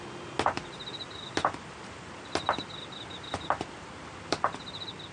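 Footsteps of two people walking side by side, a sharp double tap about once a second. Faint night insects chirp in short high trills between the steps.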